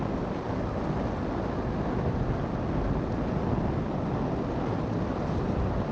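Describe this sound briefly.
Heavy downpour pouring onto an umbrella overhead and the street around it, a dense steady hiss, with wind rumbling on the microphone.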